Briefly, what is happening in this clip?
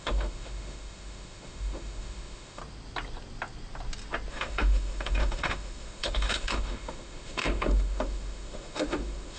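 Small metal hardware, spacers and bolts, clicking and knocking irregularly as it is handled and fitted, over a low rumble.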